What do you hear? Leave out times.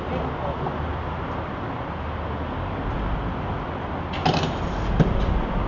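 Gas pump dispensing fuel: a steady rushing hum with a low rumble.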